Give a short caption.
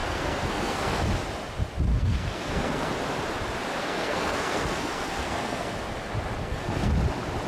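Wind buffeting the camera microphone over the wash of small waves, swelling and easing in gusts.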